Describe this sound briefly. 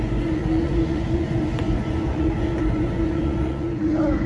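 Steady mechanical hum and rushing noise in a pet store's aquarium section, such as the pumps and filters of the display tanks make: one constant pitched hum over an even rush.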